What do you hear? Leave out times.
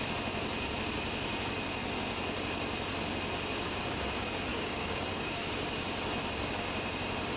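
Engine-driven portable band sawmill running steadily.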